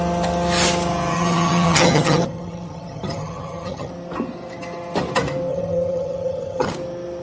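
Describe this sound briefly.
Hydraulic briquetting press for iron chips running.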